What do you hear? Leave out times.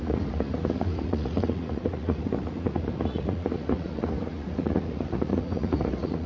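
Distant fireworks popping and crackling in quick, irregular succession.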